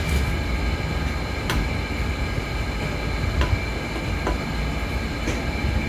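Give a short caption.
Scattered light clicks and knocks of an inverter welder's metal casing and hand tools being handled.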